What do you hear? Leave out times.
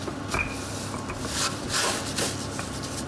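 Food-preparation handling noises: a plastic sheet rustling while dough is tipped out of a glass bowl and pressed flat by gloved hands.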